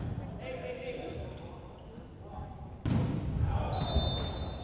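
Volleyball rally in a large echoing gym: the ball struck with sharp smacks, the loudest about three seconds in, amid players' and spectators' shouts.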